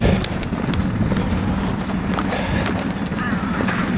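A distant tractor engine running steadily as a low drone, with footsteps on a gravel path over it.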